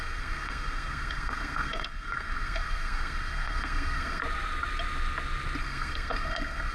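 Towboat engine running steadily at towing speed, with rushing water and spray, a steady high whine and scattered short clicks and ticks.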